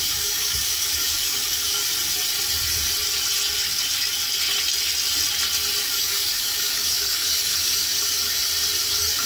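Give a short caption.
Tap water running steadily into a sink, an even hiss.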